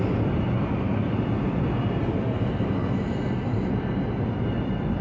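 Train of AnsaldoBreda P2550 light rail cars pulling away, its running noise steady and slowly fading as it recedes.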